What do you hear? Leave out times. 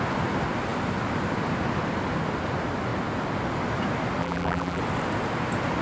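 Steady rushing background noise of a downtown outdoor space, even in level and with no distinct events standing out.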